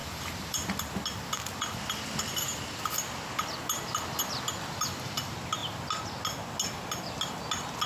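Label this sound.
tool clinking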